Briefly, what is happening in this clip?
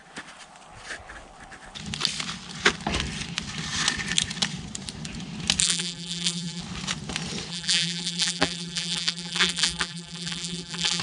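Small wood campfire crackling.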